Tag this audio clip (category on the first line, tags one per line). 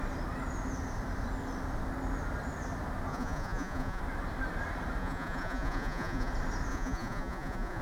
Soundscapes > Nature
data-to-sound
Dendrophone
modified-soundscape
nature
phenological-recording
soundscape